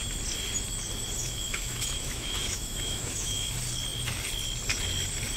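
Crickets chirping at night in a steady, pulsing high trill, faint, with a few faint snaps in between.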